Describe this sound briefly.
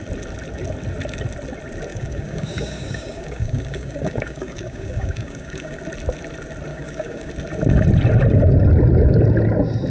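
Underwater sound heard through a camera housing.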